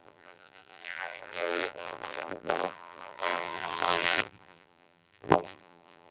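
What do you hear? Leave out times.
A tube of refrigerated cinnamon-roll dough being opened by hand: papery rustling and tearing.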